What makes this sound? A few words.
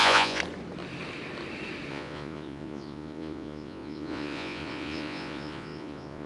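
waves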